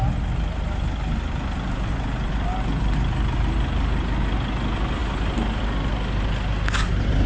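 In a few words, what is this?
traffic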